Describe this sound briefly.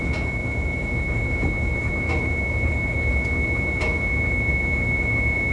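A single sustained high tone from the film's score, held over a low rumble and slowly growing louder, with a few faint clicks.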